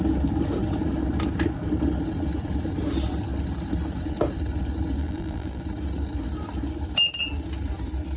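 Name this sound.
electric kettle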